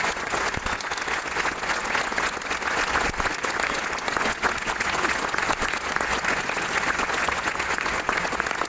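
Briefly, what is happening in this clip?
Audience applauding steadily and loudly after a trumpet concertino performance ends.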